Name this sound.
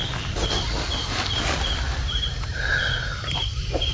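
insect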